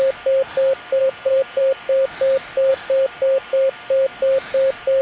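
Pulse oximeter beeping once per heartbeat: a steady, even, mid-pitched beep about three times a second. The fast pace tracks a racing pulse of around 185 per minute, the child's tachycardia from dehydration.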